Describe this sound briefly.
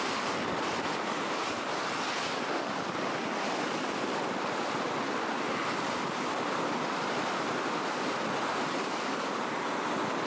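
A sled sliding fast down a snowy slope: a steady, loud rushing hiss of snow under the sled, mixed with wind across the microphone.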